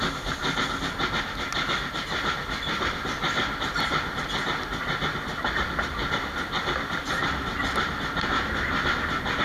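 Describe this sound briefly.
Steam-hauled passenger train on the move behind a GWR 5700 class pannier tank, heard from an open carriage window: a steady rumble and rattle of the coaches on the track, with the locomotive working up a gradient.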